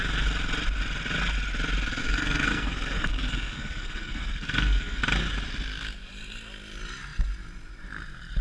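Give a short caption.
Dirt bike engine running at low speed, heard from a helmet-mounted camera, with a heavy low rumble throughout.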